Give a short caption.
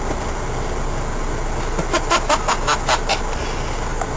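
Off-road vehicle's engine and drivetrain running steadily, heard from inside the cab as it crawls along a rutted, muddy lane.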